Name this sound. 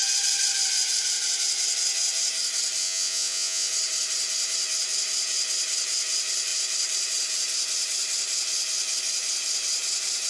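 lathe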